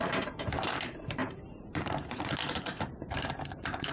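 Irregular light clicks and rattles of small polymer clay charms and a hard plastic compartment box being handled, as charms are sorted and picked out.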